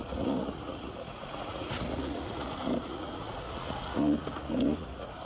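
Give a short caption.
KTM 150 XC-W two-stroke single-cylinder dirt bike engine on a slow, technical trail, the throttle opened in many short bursts between off-throttle moments.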